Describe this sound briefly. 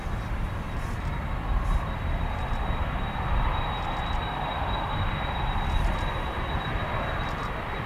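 Boeing 767-300F freighter's twin jet engines running at low taxi power as it lines up on the runway: a steady rumble with a thin, high whine.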